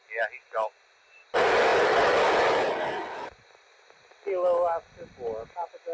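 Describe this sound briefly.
Tevel-5 FM amateur satellite downlink coming through an Icom IC-2730A transceiver's speaker: garbled voices of operators calling, broken by bursts of static hiss and drop-outs as signals fade in and out.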